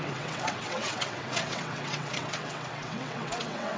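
Thin clear plastic bag crinkling and crackling in the hands as a portion of cut green mango is bagged and the bag twisted closed, a string of short sharp crackles.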